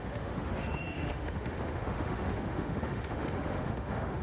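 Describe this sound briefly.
Wind rushing over the microphone on a moving Bajaj Dominar 250 motorcycle.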